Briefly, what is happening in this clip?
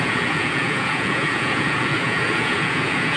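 Steady, loud rushing noise, with a few faint clicks of steel tongs on a steel tray.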